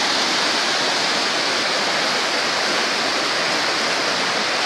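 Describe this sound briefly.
River in flood: fast, muddy whitewater rushing in rapids, a steady loud rush of water.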